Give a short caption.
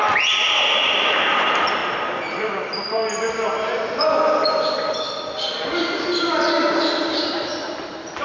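Basketball game sounds echoing in a sports hall: the ball bouncing, sneakers squeaking on the wooden court, and players' and spectators' voices.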